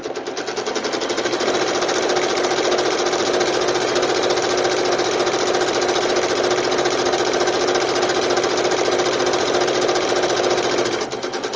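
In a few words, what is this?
sewing machine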